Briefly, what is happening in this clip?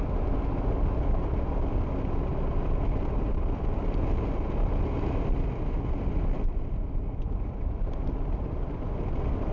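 Steady road noise inside a moving car's cabin: tyre rumble and engine heaviest in the low end, with a rushing hiss above that drops and returns a few times.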